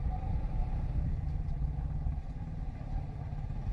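Motorcycle engine running at low road speed, heard from the rider's seat as a steady low rumble.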